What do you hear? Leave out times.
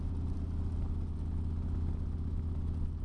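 Steady low engine drone and road noise of a vehicle cruising at highway speed, heard from on board.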